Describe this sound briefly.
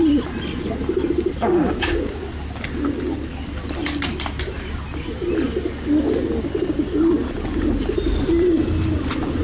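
A flock of domestic pigeons cooing continuously in an overlapping low warble, with occasional short higher chirps.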